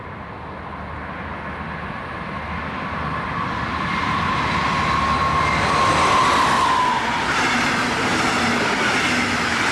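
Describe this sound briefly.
A train hauled by a DB class 218 diesel-hydraulic locomotive passes close by. Its engine whine and rumble swell.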